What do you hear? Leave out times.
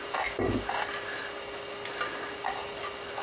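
Small pipe cutter being turned by hand around a thin-walled RC helicopter tail boom to score it, giving scattered faint clicks and light knocks as the tool and tube are handled.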